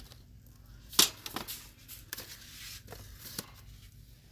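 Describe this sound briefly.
Boxed merchandise and shelving being handled: several sharp clicks and knocks.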